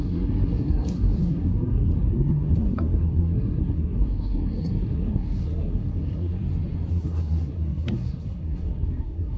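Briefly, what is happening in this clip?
Steady low rumble of a car driving along a road.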